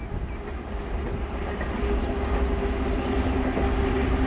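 Passenger train coaches running on the rails, a low rumble of wheels on track. About two seconds in, a steady hum comes in, and the sound grows louder through the end.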